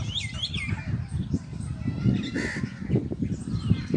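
Gusting wind buffeting the microphone in a rough, uneven low rumble, with a quick run of short, chirping bird calls in the first second and a single harsher call about two and a half seconds in.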